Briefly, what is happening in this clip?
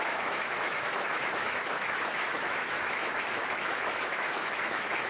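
Large crowd applauding steadily.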